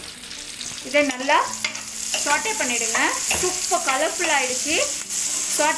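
Chicken sausage slices and cherry tomatoes sizzling in hot butter in a non-stick frying pan, stirred with a spatula that scrapes the pan in repeated squeaky strokes that swoop up and down in pitch. The sizzle grows louder about half a second in.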